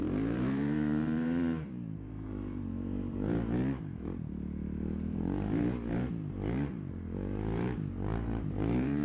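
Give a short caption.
Snowbike engine (a dirt bike fitted with a snow track kit) running hard, its pitch rising and falling with the throttle.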